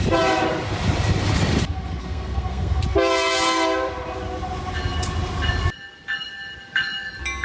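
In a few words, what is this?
train horn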